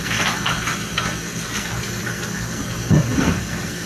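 Kitchen handling noises: a brief rustle and clatter in the first second and a single dull thump about three seconds in, over a steady hiss.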